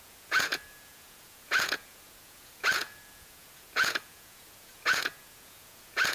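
G&G Combat Machine Raider airsoft electric gun (AEG) firing on semi-automatic: seven single shots about a second apart, each a short sharp report with a brief faint ring after it.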